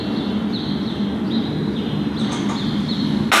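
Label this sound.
motorcycle handling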